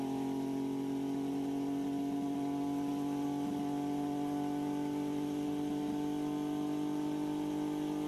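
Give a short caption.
MH-1 helicopter running on the ground with its main rotor turning.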